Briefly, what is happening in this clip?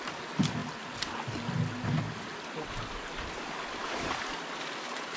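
River water flowing steadily, with scattered knocks and thumps over it.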